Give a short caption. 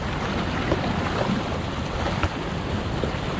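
Water gushing from a drain pipe outlet into a ditch, a steady rushing and churning. The drain is flowing freely again after a beaver clog was cleared from it.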